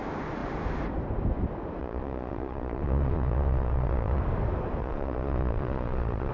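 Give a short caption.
Water pouring steadily over a low concrete dam weir, a continuous rushing noise.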